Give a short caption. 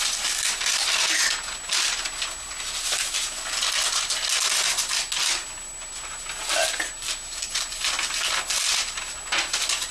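Paper rustling and shuffling as sheets of letters and envelopes are picked up, flipped through and sorted in piles, with irregular sharp swishes and crackles.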